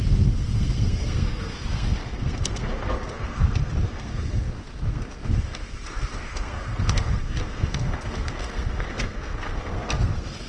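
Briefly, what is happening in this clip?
Wind buffeting the microphone during a mountain-bike trail ride, a heavy low rumble, with several sharp clicks and ticks from the bike over rough ground.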